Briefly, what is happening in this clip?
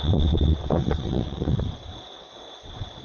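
A portable air compressor running steadily with a high whine.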